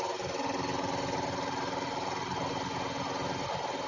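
Air compressor running: a new 5 hp, 3450 rpm electric motor driving a three-cylinder pump, giving a steady hum with a fast even pulsing underneath.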